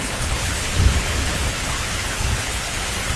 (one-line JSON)
{"title": "Berlin Bürknerstr., backyard window - rain and thunder", "date": "2016-05-30 14:05:00", "description": "a light thunderstorm arrives\n(Sony PCM D50, Primo EM172)", "latitude": "52.49", "longitude": "13.42", "altitude": "45", "timezone": "Europe/Berlin"}